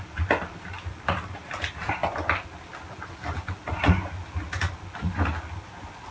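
White plastic shower drain clamping ring being handled and pressed down into the drain base over a rubber shower pan liner: irregular clicks, taps and scuffs of plastic against plastic and liner, with a sharper knock about three and a half seconds in.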